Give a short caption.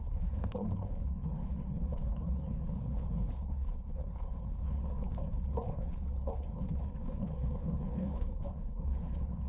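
Bicycle ridden fast over rough ground: a loud, steady low rumble of wind and tyres on the microphone, with scattered rattles and knocks from the bike.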